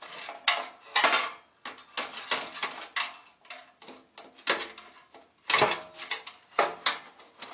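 Irregular metallic clinks, taps and scraping as a screwdriver and wires are worked against the sheet-metal burner housing of a torpedo kerosene heater to pull out the old ignition coil's spark plug lead.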